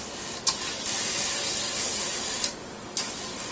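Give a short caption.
Scorbot robot arm homing.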